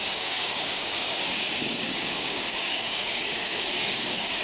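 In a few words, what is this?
jet engine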